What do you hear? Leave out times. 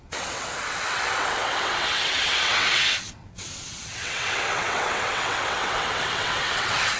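Gravity-feed airbrush spraying opaque black paint at low pressure.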